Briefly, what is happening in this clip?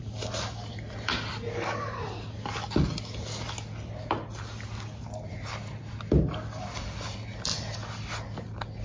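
Hands squishing and kneading crumbly cookie dough in a plastic mixing bowl, with soft crackly rustling and about six sharp clicks or knocks spread through it.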